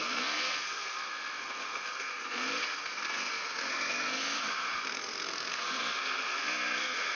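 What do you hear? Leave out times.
Dirt bike engine running as it is ridden, the pitch rising and falling with the throttle.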